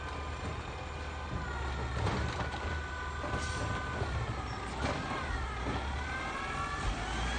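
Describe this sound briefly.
Scorpion automated side-loader garbage truck working a cart: air brakes hiss as it stops, and the engine revs and the hydraulics whine, rising and falling in pitch as the arm grabs, lifts and dumps the cart, with knocks from the arm and cart.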